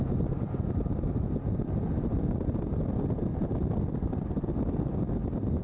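Four-wheel-drive vehicle driving across desert sand, heard from inside the cabin: a steady low rumble of engine and tyres with wind noise.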